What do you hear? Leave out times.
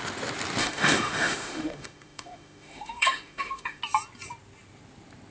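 Packing peanuts and plastic liner rustling as a glass bourbon bottle is pulled out of its cardboard box.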